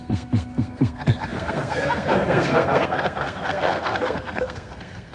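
A group of men laughing: a few short laughs that drop in pitch, then many voices laughing together, dying down toward the end.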